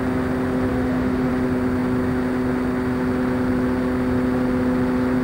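Electric motor and pusher propeller of a Mini Talon FPV plane at steady cruise throttle: an unchanging hum with a hiss of rushing air, heard from on board the plane.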